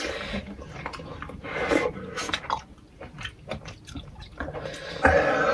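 A person chewing ramen noodles close to the microphone: faint, scattered small wet mouth clicks, densest through the middle, with a louder patch near the end.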